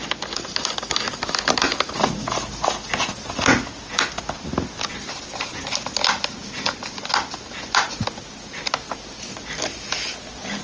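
Scattered clicks and taps from a small precision screwdriver working the tiny case screws of a Panasonic portable cassette player, with the metal-and-plastic case being handled and turned between screws. The sharpest click comes a little under halfway through, with three more in quick succession later on.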